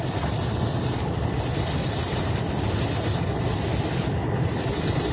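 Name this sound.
airbrush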